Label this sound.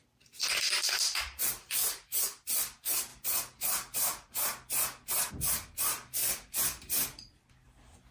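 spray can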